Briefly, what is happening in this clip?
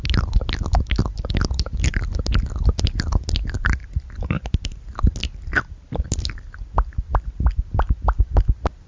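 Wet ASMR mouth sounds made with the lips and tongue directly on a handheld recorder's microphones: licking and smacking. They form a dense, irregular run of sharp wet clicks and smacks, with low thumps as the lips press against the mics.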